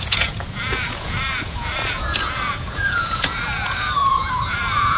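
A bird calling: a run of short, harsh caws, then a longer wavering call in the second half.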